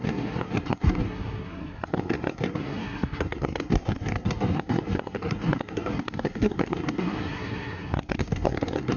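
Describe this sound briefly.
Fireworks display: aerial shells and low-level fireworks going off in rapid succession, a dense, unbroken run of bangs.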